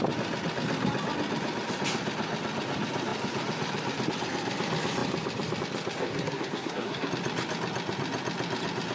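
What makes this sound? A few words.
boat engine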